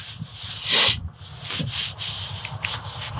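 Small knife cutting through a pheasant's skin and thigh meat around the dislocated hip joint: faint rubbing and slicing sounds with small clicks, and one brief swish about half a second in.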